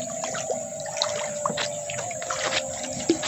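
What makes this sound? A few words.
water splashing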